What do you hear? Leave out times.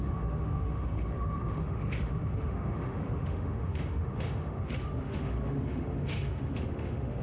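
Train running.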